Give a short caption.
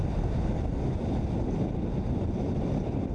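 Steady wind and road noise on the microphone of a camera mounted on a car moving at road speed: a constant low rumble without any distinct events.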